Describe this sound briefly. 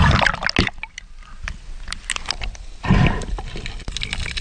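Water noise picked up by an underwater camera.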